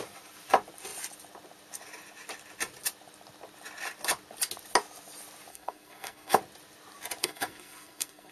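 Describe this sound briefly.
Hand chisel carving wood, with irregular sharp clicks and short scrapes as the blade pares off shavings.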